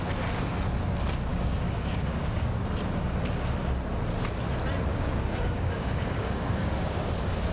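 A boat's engine running steadily, with wind and water noise on the microphone.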